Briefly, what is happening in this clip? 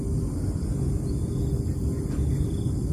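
Outdoor ambience.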